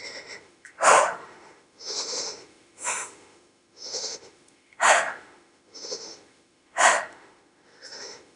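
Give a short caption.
A woman breathing hard through a set of single-arm dumbbell rows.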